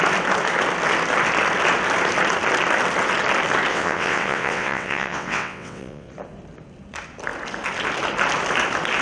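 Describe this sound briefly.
Audience applauding, starting abruptly.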